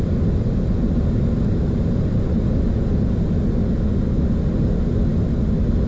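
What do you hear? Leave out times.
Steady low rush of airflow and engine noise inside a Boeing 737 cockpit, unchanging throughout.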